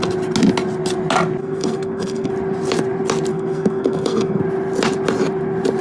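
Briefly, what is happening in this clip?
Kitchen knife cutting pineapple on a plastic cutting board: a run of sharp knocks as the blade meets the board. Later the chunks are scraped off the board into a plastic storage container.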